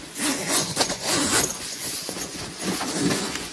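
The zipper of a Bagail fabric compression packing cube being unzipped by hand in several uneven rasping pulls.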